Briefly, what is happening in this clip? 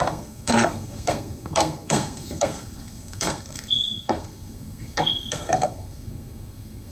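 Plastic spatula stirring milk in a stainless steel pan, tapping and scraping against the pan's sides.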